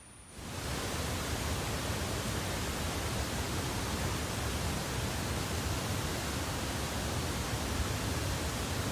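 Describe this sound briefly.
Waterfall in full spate and the rapids below it.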